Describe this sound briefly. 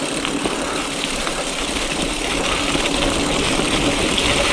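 Bicycle tyres rolling over dry fallen leaves on a woodland track: a steady rustle with small scattered ticks, growing slightly louder as it goes.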